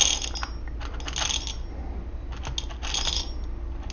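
Whole coffee beans rattling into a small metal dosing cup as an 18 g espresso dose is weighed out. The beans go in three short pours, about a second and a half apart.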